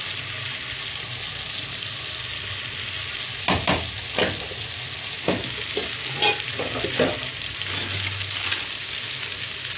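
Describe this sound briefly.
Tomato, onion and peas sizzling in hot oil in a steel karahi over a gas flame, a steady hiss.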